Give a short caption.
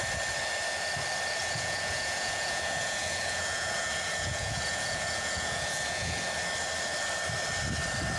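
Small handheld heat gun running steadily, its fan blowing hot air onto plastic film with a steady high whine.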